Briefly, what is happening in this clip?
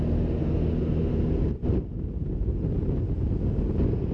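Piston engine and propeller of a high-wing light aircraft droning steadily in cruise, heard inside the cabin.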